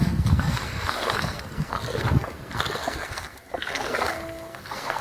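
Shallow seawater sloshing and lapping as a hand is dipped into it, with wind gusting on the phone's microphone in irregular low rumbles.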